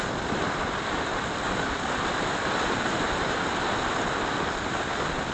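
Steady rush of wind on the microphone of a moving rider, mixed with road noise, with no clear engine note.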